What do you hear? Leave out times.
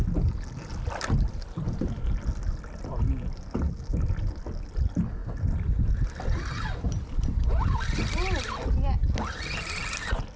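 Muffled low rumble of a camera held underwater.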